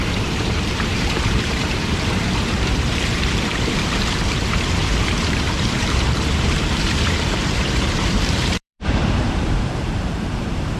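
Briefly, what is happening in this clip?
Steady outdoor city ambience: an even wash of noise with no distinct events.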